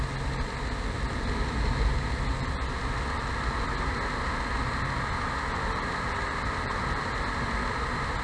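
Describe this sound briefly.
Motorcycle riding in slow traffic.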